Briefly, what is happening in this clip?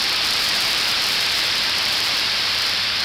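High-voltage test transformer humming.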